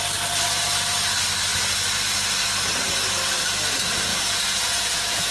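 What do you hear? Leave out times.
Vibratory bowl feeder buzzing steadily, with short aluminium tubes rattling and clinking as they are shaken round the bowl and along its feed track.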